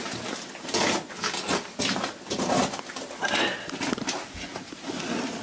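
Irregular scraping and rustling of clothing and boots against rock as a person clambers through a cramped cave passage.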